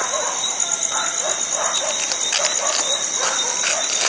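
Crickets chirring steadily at night, two high continuous tones, with faint scattered clicks over them.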